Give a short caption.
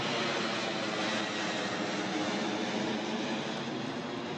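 A low-flying aeroplane passing overhead.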